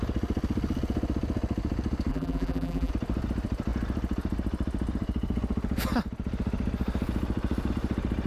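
Dirt bike engines running at low revs with a steady, rapid pulse as the bikes roll slowly and come to a stop. A short sharp squeak cuts in about six seconds in.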